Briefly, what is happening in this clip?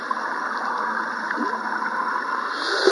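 Water from a pool cascade pouring and splashing into bubbling pool water, heard close at the surface as a loud steady rush.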